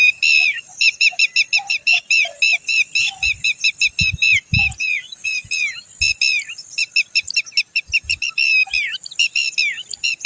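Pipit nestlings begging at the nest: a fast, unbroken series of short high chirps, several a second. A few low bumps about halfway through.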